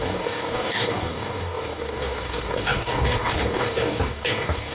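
Wooden spoon stirring chopped tomato and chickpeas frying in oil in a stainless steel pot, with a soft steady sizzle. The spoon knocks sharply on the pot once about half a second in, and scrapes and taps lightly against it in the second half.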